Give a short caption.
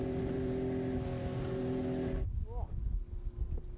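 Outboard motor of a small speedboat running hard at planing speed, its steady hum drifting slightly in pitch, over wind and the rush of the hull through choppy water.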